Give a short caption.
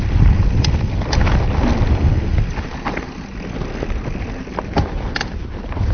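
Mountain bike riding fast down a dirt trail.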